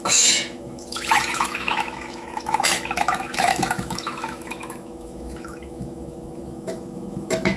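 Canned pineapple juice pouring and splashing into a glass measuring cup for a few seconds, then thinning to a trickle with a few light clicks of metal on the can near the end.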